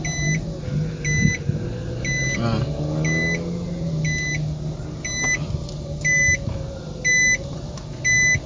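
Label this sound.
car chime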